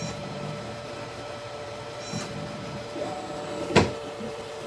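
Tronxy XY2 Pro 3D printer starting its auto bed leveling: short bursts of stepper-motor movement, each with a brief high beep, near the start, about two and a half seconds in and near the end, over a steady hum. A sharp click about four seconds in is the loudest sound.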